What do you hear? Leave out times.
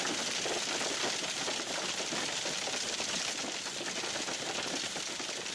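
Heavy hail of about an inch across pouring down and striking, a dense steady clatter. In the later part many separate sharp hits stand out.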